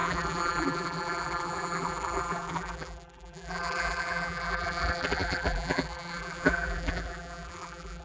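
A woman's long breaths: one drawn-out breath of about three seconds, a short pause, then a second long breath, with a few faint clicks near the end.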